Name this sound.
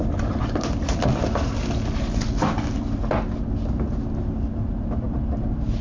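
card box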